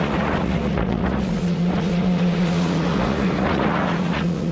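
Outboard motor of a small aluminium boat running steadily under way, a constant engine hum over water rush, with wind buffeting the microphone. A brief dropout near the end.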